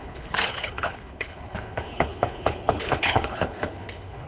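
Kitchen clatter of ceramic plates being handled and set down on a steel counter: irregular knocks and clinks, a few ringing briefly about halfway through.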